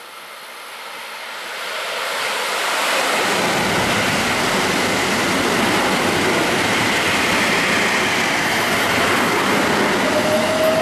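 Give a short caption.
Electric commuter train pulling out and accelerating past along the platform, its wheels rumbling and clattering over the rails.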